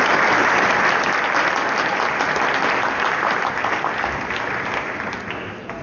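Audience applauding, the clapping loudest at first and fading away gradually toward the end.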